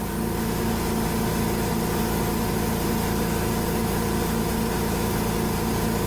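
Steady hum of a Pocket NC v2-50 desktop CNC mill running, several low steady tones under a hiss, unchanging throughout.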